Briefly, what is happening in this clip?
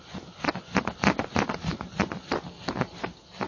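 Soft, irregular clicks and knocks with clothing rustle close to the microphone, from fishing tackle being handled.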